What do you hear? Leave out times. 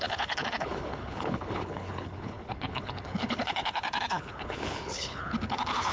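Goats bleating over and over.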